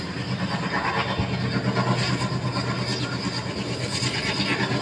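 A steady low engine drone in the background, with light scraping of small steel spoons against a tiny clay pot of flour and ghee.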